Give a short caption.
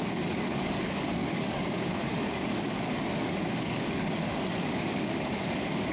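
Steady rushing of floodwater pouring out through the open sluice gates of a river weir, an even noise with no change in level.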